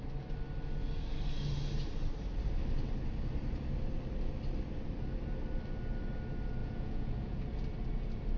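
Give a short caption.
Upper-deck interior noise of a Volvo B9TL Wright Gemini double-decker bus on the move: a steady low rumble from the six-cylinder diesel and the road, with rattles over a bumpy surface and a faint whine slowly drifting in pitch.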